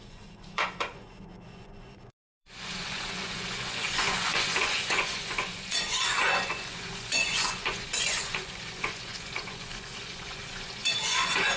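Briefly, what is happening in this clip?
Metal spatula stirring and scraping a thick curry in a metal kadai, with sharp clinks against the pan and the steady sizzle of the curry frying down.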